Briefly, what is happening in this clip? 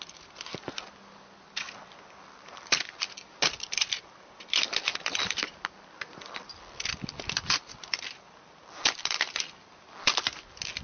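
Lowa hiking boots stomping on and crushing small plastic toy model cars on concrete: sharp cracks and snaps of breaking plastic at irregular intervals, some single, some in quick crackling clusters as the car gives way under the sole.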